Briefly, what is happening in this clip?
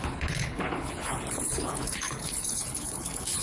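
Keys clinking and jingling in the hand.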